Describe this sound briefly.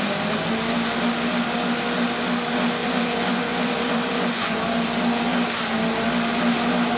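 Motor-driven forage chopper (grass chopper) running fast with a steady whirring.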